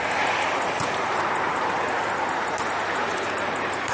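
A volleyball struck by players' hands and arms during a beach volleyball rally: three sharp slaps, roughly one to two seconds apart. They sound over a steady background hiss.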